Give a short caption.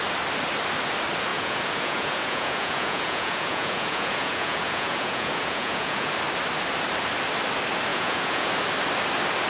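Amicalola Falls, a tall cascading mountain waterfall, rushing: a loud, steady roar of white water pouring over rock.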